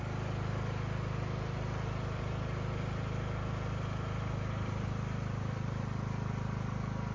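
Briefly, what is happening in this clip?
Yard Machines 14.5 HP riding lawn mower's engine running steadily as the mower is driven across the lawn.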